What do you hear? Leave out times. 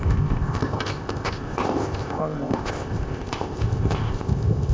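Tennis balls struck by rackets and bouncing on a hard court during rallies: sharp pops at irregular intervals, some louder than others.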